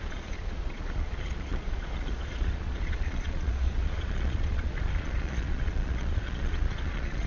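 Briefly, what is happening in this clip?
Kayak paddle dipping and splashing in calm harbour water, with small splashes and drips at each stroke, over a low rumble of wind on the microphone.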